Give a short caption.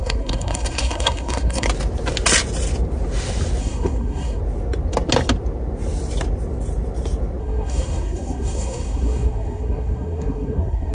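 Steady low rumble in a car cabin.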